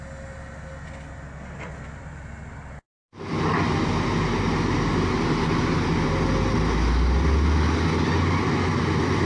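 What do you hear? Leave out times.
Diesel engines of a Liugong 920D excavator and a dump truck running steadily.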